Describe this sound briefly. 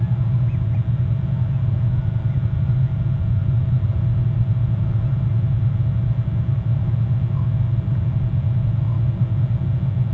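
Steady low rumble that does not change, with a faint steady hum above it and a few faint short chirps.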